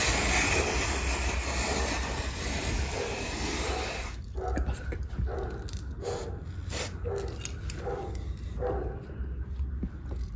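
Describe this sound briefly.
Aerosol can of coloured hair spray hissing in bursts.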